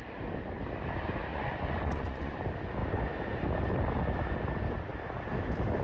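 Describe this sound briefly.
Jet airliner engines running at taxi power.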